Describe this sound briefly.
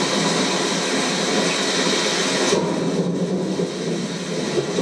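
Heavy downpour: a steady hiss of rain.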